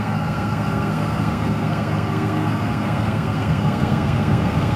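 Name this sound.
engine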